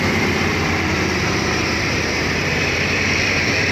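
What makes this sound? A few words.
diesel engine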